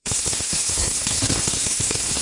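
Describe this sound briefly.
Homemade high-voltage coil firing on 50 Hz AC: its doorknob spark gap and the arcs between its electrodes give a loud, harsh crackling buzz.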